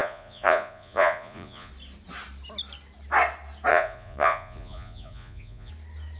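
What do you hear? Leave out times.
A flock of native chickens clucking and squawking as they feed.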